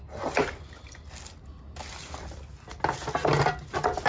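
Roasted bones and vegetables scraped off a metal sheet pan with a silicone spatula and dropped into a stockpot of water: a sharp clunk about half a second in, then a cluster of scraping and knocking near the end.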